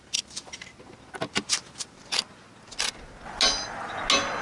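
Metal hand tools clinking: a scattering of light irregular clicks as a socket, adapters and Allen wrench are handled at a steel hitch coupler, then two sharper ringing metal clinks near the end. A faint steady hiss sets in alongside the last clinks.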